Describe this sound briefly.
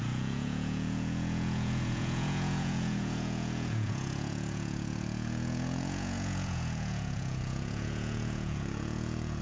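Polaris Sportsman 450 ATV's single-cylinder four-stroke engine revving up and down again and again as the quad works through deep mud, the pitch rising and falling throughout.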